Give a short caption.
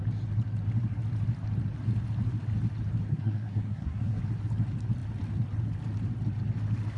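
Boat's outboard motor running steadily, a constant low hum and rumble.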